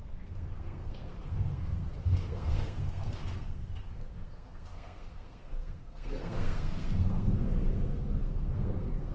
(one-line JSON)
{"title": "Suffolk, Minsmere - sluice gate", "date": "2021-12-19 14:20:00", "description": "Minsmere New Cut carries the waters of the Minsmere River more directly out to the North Sea via this sluice gate.\nMarantz PMD620.", "latitude": "52.24", "longitude": "1.63", "timezone": "Europe/London"}